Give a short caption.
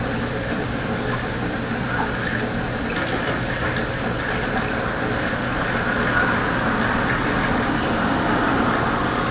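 Dark ale being poured from a bottle into a stemmed glass in one long, steady pour.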